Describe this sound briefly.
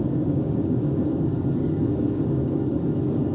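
Steady engine and airflow noise inside the cabin of a Boeing 737-700 with CFM56-7B turbofans, heard from a window seat over the wing on final approach. A deep even rush with a few faint steady tones above it.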